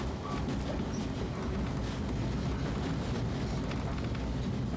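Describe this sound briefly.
Inside a JR 115-series electric train's motor car while it runs: a steady low rumble with a level motor hum, and a few sharp wheel clacks over rail joints.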